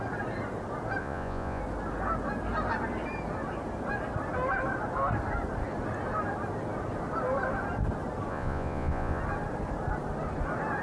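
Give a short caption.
A flock of Canada geese honking, many short calls overlapping without a break.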